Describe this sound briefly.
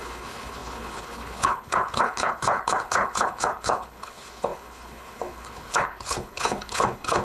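Chef's knife cutting a carrot into thin matchsticks on a wooden cutting board.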